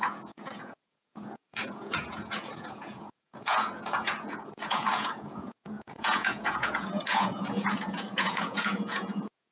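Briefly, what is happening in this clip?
Paper rustling and crinkling in irregular spells as torn scraps of coloured paper and a torn sheet are handled and laid out by hand.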